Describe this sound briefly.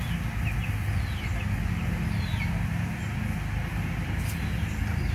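Birds chirping in short falling notes now and then, over a steady low hum.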